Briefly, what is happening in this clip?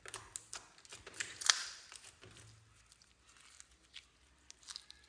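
Clear slime with small fruit slices mixed in, squeezed and stretched by hand, giving sticky crackling clicks and pops.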